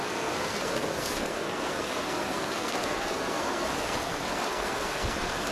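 Shallow, fast river rushing over a stony riffle close to the microphone, a steady wash of water. A brief low thump comes near the end.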